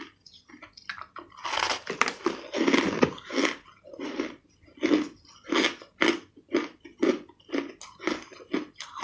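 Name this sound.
ice chewing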